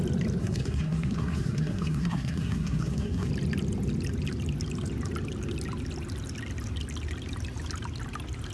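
Small shallow creek trickling over rocks and fallen leaves: a steady low rush of running water with small splashy trickles on top.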